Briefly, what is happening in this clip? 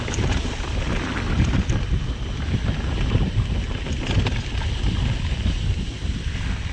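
Wind buffeting the microphone over the rumble and rattle of a mountain bike being ridden on a dirt trail, with scattered clicks and knocks from the bike.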